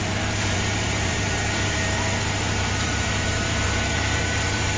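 Bosch WAE20462TR front-loading washing machine running in its final spin phase: a steady hum with a faint motor whine.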